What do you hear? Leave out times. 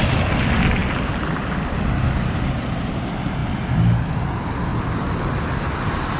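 Road traffic on a rain-wet street.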